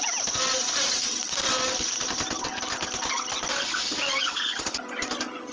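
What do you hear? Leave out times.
Steel masonry trowel scraping mortar and tapping on red clay bricks as they are laid on a column: a stream of small scrapes, clicks and knocks.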